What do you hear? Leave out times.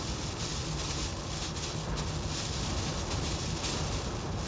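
Wind and heavy rain of a hurricane's back eyewall lashing a moving vehicle, heard from inside: a loud, steady rush of rain and wind over a deep rumble.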